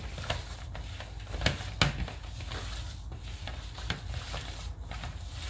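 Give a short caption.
Ground beef and flour being kneaded by hand in disposable gloves in a glass bowl: irregular soft squishes and clicks.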